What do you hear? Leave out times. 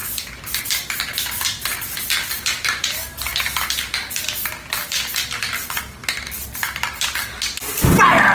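Aerosol spray paint cans hissing in short bursts, with many small clicks and taps from the cans and hands on the paper.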